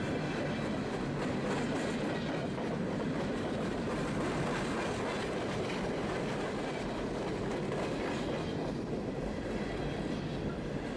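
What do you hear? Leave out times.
Freight train of open-top coal hopper cars rolling past close by: a steady rumble of steel wheels on rail, with a continual clickety-clack over the rail joints and a faint high-pitched squeal of wheels at times.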